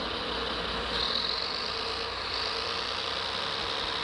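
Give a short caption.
Scale RC MAN tipper truck raising its dump body.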